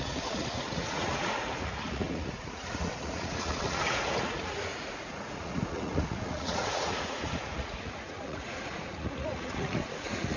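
Wind buffeting the microphone, with a rushing noise that swells and fades every few seconds.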